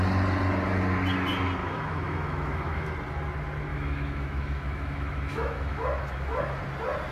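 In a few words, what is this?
traffic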